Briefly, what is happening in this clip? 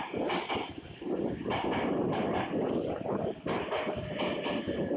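Osaka Metro 66 series subway train departing and gathering speed.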